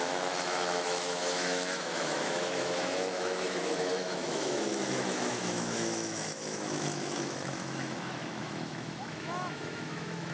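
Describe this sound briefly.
Several sand track racing solo motorcycles with single-cylinder engines running flat out around the oval.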